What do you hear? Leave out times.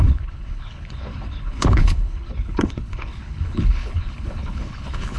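A few hollow knocks and thumps on a bass boat's deck as a person handles gear at the bow.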